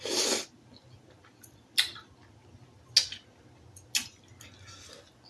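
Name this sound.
eating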